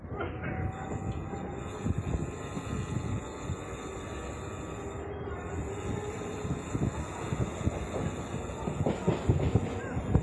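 Running noise of an electric suburban local train heard at its open doorway: a steady wheel-and-track rumble with frequent irregular clacks from the wheels over the rails. It follows a brief dropout just after the start.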